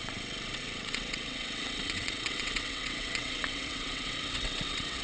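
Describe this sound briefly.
Dirt bike engine running steadily while the bike rolls over a cobblestone road, with a constant rattle and clatter of small knocks from the bike jolting on the stones.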